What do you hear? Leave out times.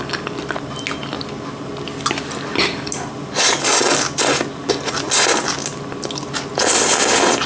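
Close-miked chewing and mouth sounds of a person eating soft boiled potato.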